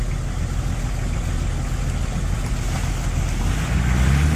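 Low rumble of an off-road vehicle's engine running, mixed with wind on the microphone and the splashing of a person wading through shallow river water. About four seconds in, the engine comes up to a louder, steadier note.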